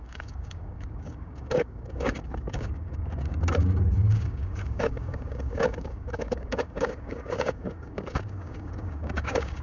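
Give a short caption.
Small hard objects being handled on a workbench: scattered sharp clicks and taps at irregular intervals, with some light scraping.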